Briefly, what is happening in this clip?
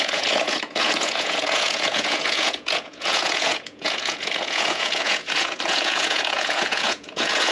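Parchment paper crinkling as hands fold and press it around a soft round cheese, with several short pauses between handlings.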